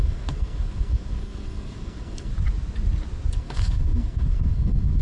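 Wind buffeting the microphone in a low, gusty rumble that grows stronger in the second half, with a few sharp clicks scattered through it.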